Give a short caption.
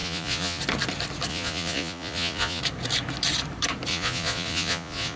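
Small plastic spoon stirring cheese powder and water into a paste in a plastic tray compartment: faint, rapid scraping and clicking of plastic on plastic.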